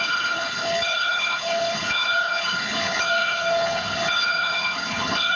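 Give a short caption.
Steam locomotive 3716, a 2-8-0, giving off a steady whine and hiss with a regular beat.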